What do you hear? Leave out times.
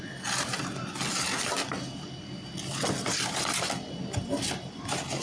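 Paper rustling as a fold-out instruction leaflet is handled and opened out, in three short bursts.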